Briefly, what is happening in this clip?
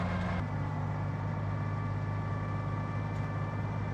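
Oliver 1650 tractor engine running steadily while pulling a wheel rake.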